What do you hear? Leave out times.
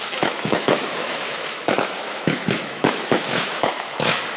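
Fireworks going off.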